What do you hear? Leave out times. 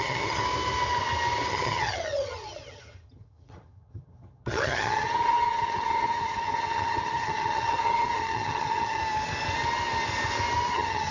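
Old Bosch belt sander with a 180-grit belt sanding wood, its motor running with a steady whine.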